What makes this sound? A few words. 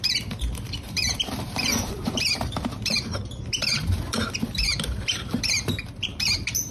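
parrot chick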